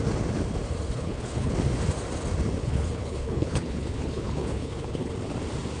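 Motorcycle riding along at steady speed, heard from a camera on the bike: wind rushing over the microphone on top of the engine's low running note.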